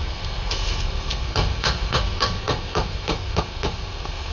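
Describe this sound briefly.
A rubber mallet tapping basalt cobblestone setts down into a compacted grit bed: four quick sharp taps, a pause.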